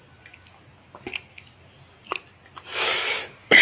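A man's small mouth clicks and lip smacks, then a soft breath about three seconds in and a sudden, louder breath just before the end.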